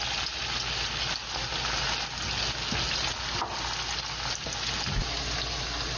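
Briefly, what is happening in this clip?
Hot oil sizzling as balls of vegetable Manchurian batter are dropped in and deep-fry.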